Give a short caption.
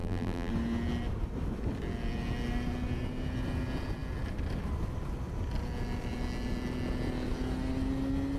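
Riding the Zero FXS electric motorcycle at speed: wind rushes steadily over the helmet microphone, under a whine that rises slowly in pitch and drops back sharply a couple of times.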